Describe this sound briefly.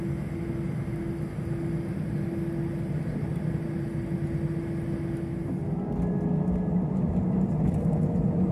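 Jet airliner cabin noise while taxiing: the engines run at a steady hum with a low drone.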